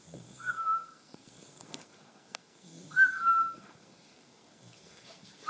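Sleeping Bullmastiff puppy snoring, each breath about two and a half seconds apart and ending in a short, high whistle that drops slightly in pitch, three times.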